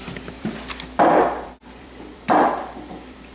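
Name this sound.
table knocks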